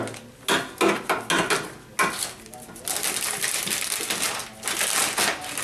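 A laminating-film roll on its supply mandrel knocking and clicking into place on the laminator, then the plastic laminating film crinkling and rustling from about two and a half seconds in as it is pulled off the roll and handled.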